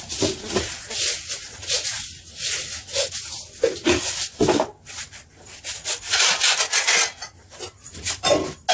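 Kitchen work at a counter: steel utensils and pots being handled, giving irregular knocks, clinks and rubbing, with a louder stretch of scraping noise about six and a half seconds in.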